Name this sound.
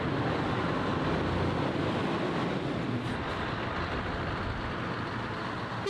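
truck engine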